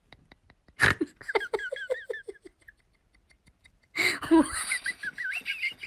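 A person laughing in two bouts, about a second in and again about four seconds in, short repeated falling bursts. The second bout is mixed with a high wavering cry from a dog sitting up and howling.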